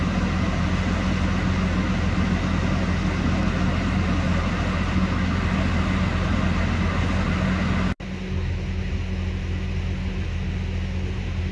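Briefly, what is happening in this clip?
A heavy vehicle's engine running steadily with a low, constant hum.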